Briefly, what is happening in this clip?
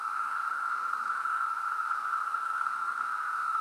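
Chorus of 17-year periodical cicadas: a steady, unbroken drone at one middle pitch.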